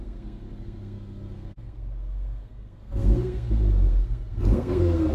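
Honda Accord Euro R's K20A 2.0-litre four-cylinder engine idling through a Mugen titanium sport exhaust, then revved by two short throttle blips about three and four and a half seconds in. The pitch rises and falls on each blip, and the second is louder and higher.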